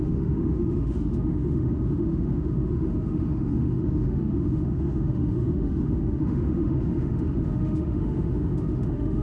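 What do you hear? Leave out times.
Steady, loud engine and airflow rumble inside the cabin of a Boeing 737-800 on approach with its flaps extended, heard from a window seat over the wing.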